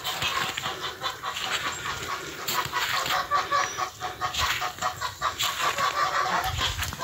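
Chickens clucking in short, irregular calls, with a low rumble coming in near the end.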